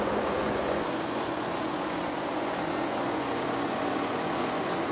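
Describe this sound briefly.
Plasser & Theurer 08-32 Unimat 4S track tamping machine working on a railway switch: its engine, hydraulics and vibrating tamping tines run steadily as the tines go down into the ballast and lift out again.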